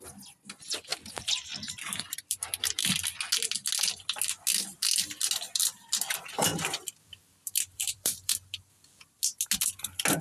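Corrugated plastic wire conduit and loose wires being handled during motorcycle wiring: an irregular run of crackling clicks and rustles, with a louder burst near the end.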